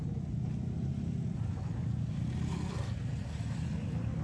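A motor vehicle's engine running steadily at low revs close by, a dense low rumble throughout.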